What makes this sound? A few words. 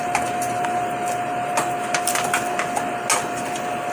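handling noise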